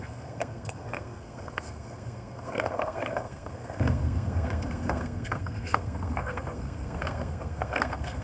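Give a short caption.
Kittens playing on wooden decking around a plastic ball-track toy: scattered light clicks, taps and scrapes of paws, claws and plastic.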